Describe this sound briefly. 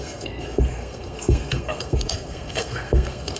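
Wooden spoon working a raw egg into stiff churro dough in a stainless steel saucepan: wet squelches and dull knocks of the spoon, about six strokes.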